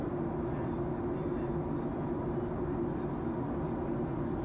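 Airliner cabin noise in flight: a steady drone of the engines and rushing air, heaviest in the low range, with an even hum running through it.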